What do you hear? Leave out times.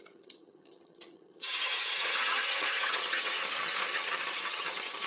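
Hot cooking oil in a pot crackles lightly.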